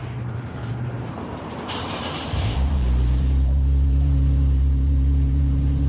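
Infiniti Q50S's 3.0-litre twin-turbo V6 on its stock exhaust, heard from behind at the tailpipes, cranks briefly and catches about two seconds in. It then idles with a loud, steady low exhaust note.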